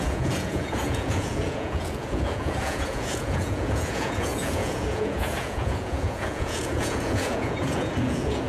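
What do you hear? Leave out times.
Freight train of covered hopper wagons rolling past close by: a steady loud rumble and rattle of wagons and wheels on the rails, with brief high-pitched wheel squeals now and then.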